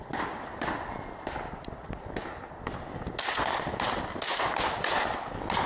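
Shotgun shots at ducks in flight from several guns. In the first three seconds the shots are fainter and come about every half second. From about three and a half seconds in comes a rapid volley of much louder, closer shots, each with a short echo trailing after it.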